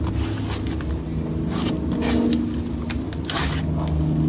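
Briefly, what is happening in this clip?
Hands squishing, pressing and stretching thick slime, giving irregular sticky crackles and sharp little pops throughout.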